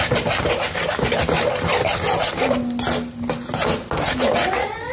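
Metal spatula scraping and stirring thick sauce around a metal wok: a fast, uneven run of rasping scrapes against the pan.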